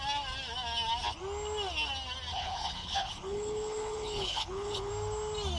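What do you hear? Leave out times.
Dremel rotary tool with an abrasive cut-off disc grinding into a seized steel manifold nut.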